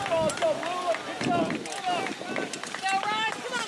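Several overlapping voices of players and sideline spectators shouting and calling out at a youth soccer match, some high-pitched calls in the second half, with a few sharp knocks scattered through.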